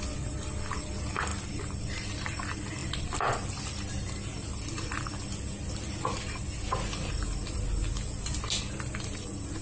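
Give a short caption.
A spoon stirring thick biscuit-and-milk cake batter in a glass bowl: soft wet scraping with scattered light clicks of the spoon against the glass.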